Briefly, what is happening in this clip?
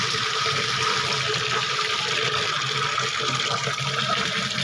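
Strong stream of water gushing from a hose into a half-filled rusty metal drum, splashing steadily into the water inside.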